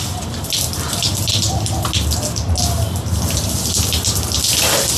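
Water from a garden hose spraying and splashing onto a person's body and a wet concrete floor, in uneven, irregular splashes.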